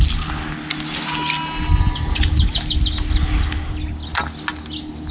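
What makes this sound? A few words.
fish splashing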